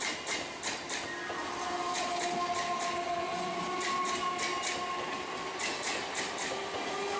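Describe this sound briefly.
Indian Railways EMU local train passing at speed: the wheels click over the rail joints in quick groups, with a steady whine underneath.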